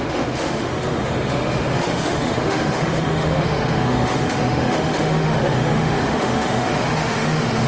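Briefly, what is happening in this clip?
Metra commuter train: a steady hum while it stands.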